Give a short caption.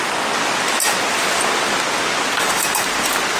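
Backpack gear being handled and set down on loose river stones: a few scattered sharp clinks and knocks.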